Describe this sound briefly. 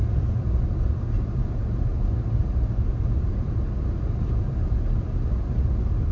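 A car driving at steady speed: an even, low rumble of tyres and engine on the road.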